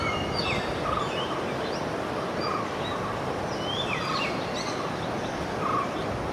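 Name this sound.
river and birds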